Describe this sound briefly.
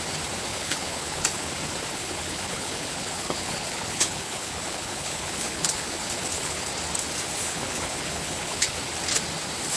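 Steady background hiss with a thin, high steady tone and scattered sharp knocks.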